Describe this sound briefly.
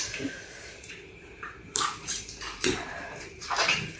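Eating sounds from a person eating soup: irregular clinks of tableware and short wet mouth noises from chewing and slurping.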